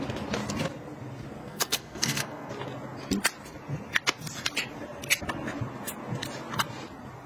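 Close handling of small toiletries during packing: an irregular string of sharp clicks, taps and crinkles as plastic items and foil sachets are picked up and set into a fabric pouch, over a steady low hum.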